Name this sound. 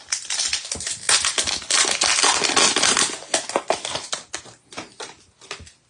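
card pack wrapper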